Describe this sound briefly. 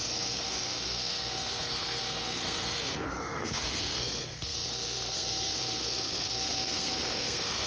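Hot-water carpet extraction wand spraying and sucking across carpet.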